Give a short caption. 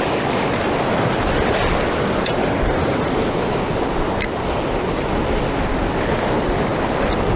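Ocean surf: small waves breaking and washing through the shallows close to the microphone, a steady wash of noise.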